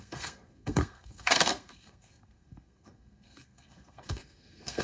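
Paper and cardstock being handled on a craft table: a sharp knock about a second in, a short rustle right after it, and a few fainter taps and clicks later.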